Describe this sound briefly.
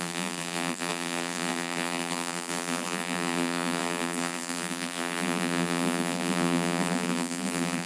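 Yamaha jet ski engine running steadily as the craft moves through the water, with a constant hum and the wash of water.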